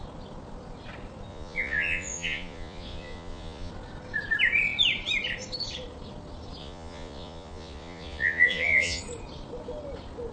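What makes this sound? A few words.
bird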